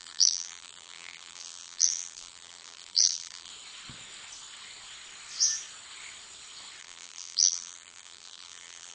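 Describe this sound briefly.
Forest ambience.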